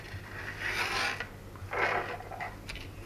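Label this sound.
engine parts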